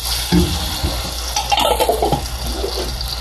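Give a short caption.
Tomato sauce sizzling steadily in a steel pot, with a few knocks and clatters of kitchen utensils.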